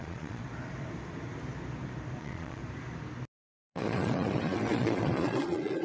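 Steady running noise of the Pak Business Express, a Pakistan Railways passenger train. It cuts out for about half a second about three and a half seconds in, then comes back louder and rougher as the wheel-and-rail and wind noise of the moving coach.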